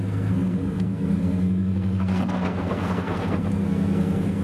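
Pickup truck engine running low and steady while the truck creeps forward on gravel. From about halfway through, the tyres crunch over the loose stones.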